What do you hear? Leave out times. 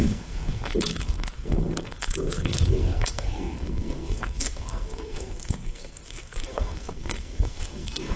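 Chewing and biting of a crusty sesame-topped baked bread close to a clip-on microphone, with many irregular crunchy clicks from the crust.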